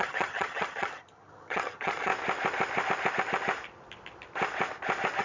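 Classic Army ECS M4 airsoft electric rifle firing rapid single shots, about seven or eight a second, in three quick strings with short pauses between: its micro-switch MOSFET trigger being spammed on semi-auto.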